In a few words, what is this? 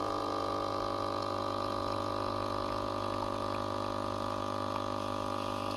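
espresso machine pump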